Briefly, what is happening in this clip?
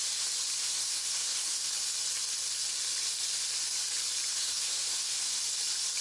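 Floured squid pieces shallow-frying in hot oil in a large skillet.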